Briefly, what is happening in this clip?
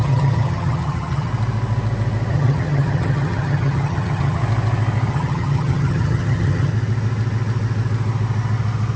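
2020 Ford Mustang GT's 5.0L V8 idling steadily.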